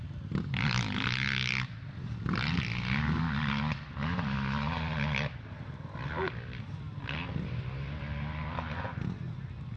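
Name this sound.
dirt bike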